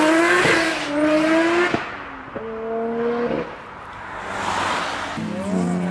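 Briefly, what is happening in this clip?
Several engine-swapped cars in turn, including a BMW E30 and a Nissan Silvia S15, accelerating hard. Each engine revs up with rising pitch, drops at gear changes and climbs again, with some tyre squeal. Abrupt cuts jump from one car to the next.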